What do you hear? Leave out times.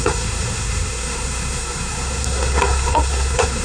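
A metal spoon clicking against a plastic jar and a ceramic bowl while pickle is spooned into the jar.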